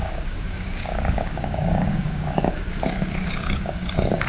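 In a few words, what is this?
cat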